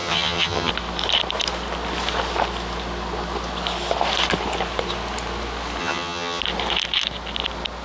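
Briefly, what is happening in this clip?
Sheets of paper being handled and shifted on a desk.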